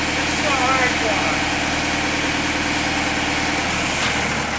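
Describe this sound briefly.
John Deere backhoe loader's engine running steadily.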